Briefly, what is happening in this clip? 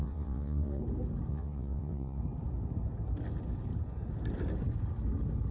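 Wind buffeting the microphone over open water, a steady low rumble, with a low hum coming and going and a few faint knocks.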